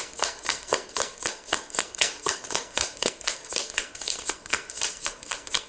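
A deck of tarot cards being shuffled by hand: a steady run of sharp card slaps, about four a second.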